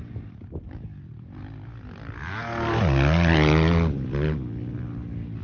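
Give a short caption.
Dirt bike engine revving on a motocross track, its pitch rising and falling as the rider opens and closes the throttle.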